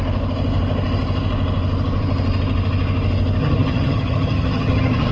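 ZCU-20 (GE U20C) diesel-electric locomotive engine running with a steady low drone as it approaches hauling a freight train.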